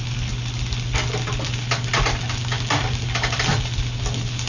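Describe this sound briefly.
Meat sizzling and crackling on a Korean barbecue grill pan over a portable gas stove.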